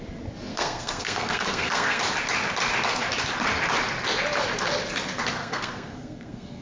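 A small crowd clapping for about five seconds, the separate hand claps easy to pick out. It starts about a second in and dies away near the end.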